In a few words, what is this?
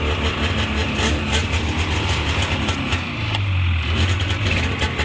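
snowmobile engine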